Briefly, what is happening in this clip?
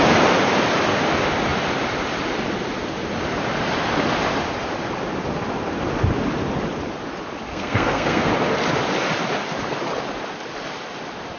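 Surf on a sandy beach.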